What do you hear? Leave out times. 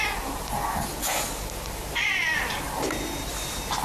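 Domestic cat meowing repeatedly at a closed door, asking to be let outside.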